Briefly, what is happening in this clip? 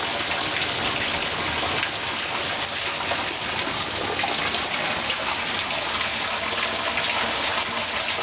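Heavy thunderstorm rain pouring steadily.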